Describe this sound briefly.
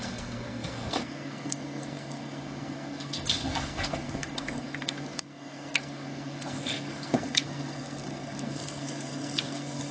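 Pots, pans and utensils clinking and knocking over a steady low hum, with scattered sharp clicks.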